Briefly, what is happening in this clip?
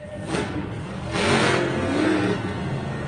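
Monster truck's supercharged V8 engine revving hard in repeated surges, rising and falling in pitch, as the truck stands up on its rear wheels.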